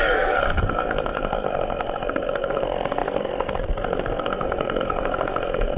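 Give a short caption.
Husqvarna gas chainsaw running.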